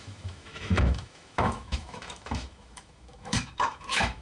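A run of sharp knocks and clunks, about six in all, the loudest about a second in: a kitchen cupboard door being opened and things inside it being handled.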